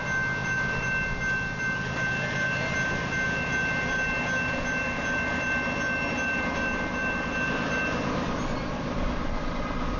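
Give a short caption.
Norfolk Southern GE ES44AC diesel locomotive approaching at the head of a freight train and sounding its air horn.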